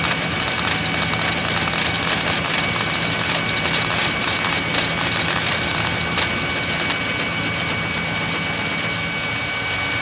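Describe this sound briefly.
Punched-card and line-printer equipment of an IBM 1130-type computer running, with a rapid, rhythmic mechanical clatter.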